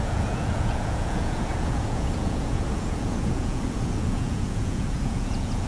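Steady low wind rumble on the microphone, with no distinct event standing out.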